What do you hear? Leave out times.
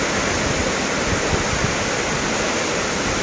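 Tall waterfall plunging into a rock pool at close range: a steady, unbroken rush of falling water.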